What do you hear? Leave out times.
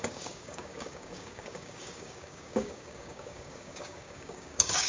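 Shrimp sizzling gently over low heat in a stainless steel sauté pan.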